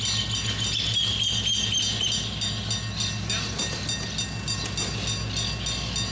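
Diesel freight locomotive running as it approaches out of view, a steady low rumbling throb. A thin high steady tone fades out about two and a half seconds in.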